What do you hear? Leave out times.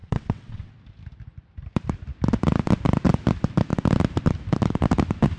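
Fireworks display going off.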